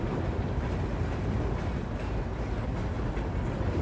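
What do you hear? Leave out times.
Coal train's freight cars rolling across a steel truss railway bridge: a steady, unbroken rumble of wheels on rail.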